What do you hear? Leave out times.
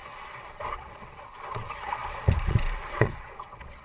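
Kayak paddle strokes.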